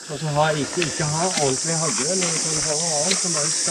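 Steady high-pitched insect chorus, with a man talking quietly beneath it.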